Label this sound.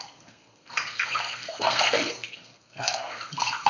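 water splashing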